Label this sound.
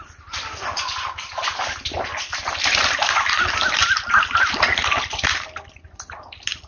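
duck splashing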